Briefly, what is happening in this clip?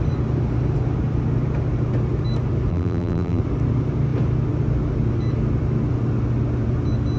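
Steady low hum of a Toshiba e-Studio multifunction copier running at idle, with a few faint short beeps from its touch panel as the screen is tapped.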